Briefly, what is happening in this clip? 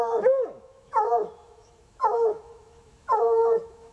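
Two coonhounds baying and barking at an animal hidden up inside a car, the hound's instinct to alert to quarry.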